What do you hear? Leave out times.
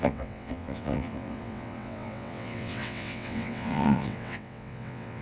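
Water from a hose splashing over stacked 20-litre plastic water jars.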